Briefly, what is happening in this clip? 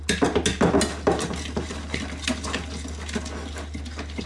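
Scattered taps and scrapes of a silicone spatula on a glass bowl.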